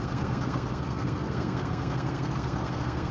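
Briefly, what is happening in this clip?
Small fishing boat's inboard engine running steadily under way, a constant low drone over the rush of water and wind.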